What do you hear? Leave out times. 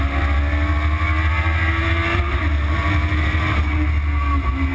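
Motorcycle engine under hard riding on a race track, its pitch rising and falling repeatedly as it revs up and drops back through corners and gear changes. Heavy wind rumble on the microphone runs underneath.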